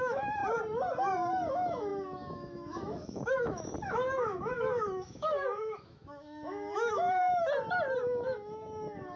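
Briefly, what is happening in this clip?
Two wolves howling together in a long, overlapping chorus, their voices wavering and gliding up and down in pitch.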